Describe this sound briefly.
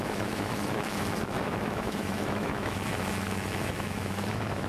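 DJI Phantom 2 quadcopter's electric motors and propellers buzzing steadily, heard through the GoPro carried on the drone, with wind rushing over its microphone.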